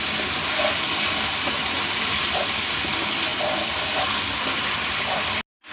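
Onion paste frying in ghee in a kadai, a steady sizzle as it cooks down toward brown. The sound breaks off for a moment just before the end.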